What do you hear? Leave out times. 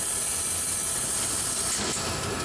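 Train running through a long railway tunnel, a steady loud rumble of wheels on rails with a low drone and a faint steady whine.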